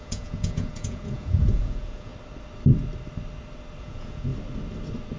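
Small clicks of metal bolts and nuts being handled and fitted by hand to a metal doll bed frame, with a soft thump about a second in and a sharper knock, the loudest sound, about two and a half seconds in.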